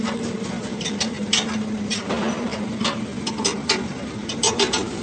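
Ratchet wrench clicking in irregular strokes as it turns a nut on a truck leaf-spring U-bolt, over a steady low hum.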